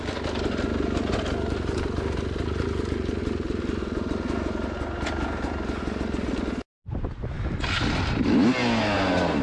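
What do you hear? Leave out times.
Two-stroke dirt bike engine running under riding load, the revs rising and falling over and over.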